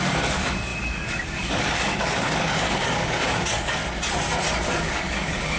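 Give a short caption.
Loaded coal hopper cars of a freight train rolling past: a steady rumble of steel wheels on rail.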